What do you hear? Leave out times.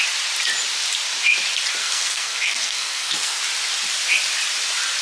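Hand-eating sounds: fingers mixing rice and curry on metal plates, with chewing and a scatter of short, soft clicks and smacks.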